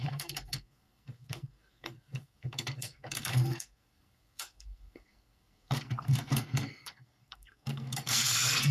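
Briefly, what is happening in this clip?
Plastic clicks and rattles of an Iron Kong Zoids model being handled and turned.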